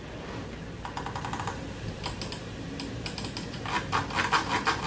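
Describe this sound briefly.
Buttons of a TeckNet Raptor budget gaming mouse clicked in quick runs of several clicks each, with short pauses between runs, heard faintly from 3 or 4 feet away: a sound test of its different buttons.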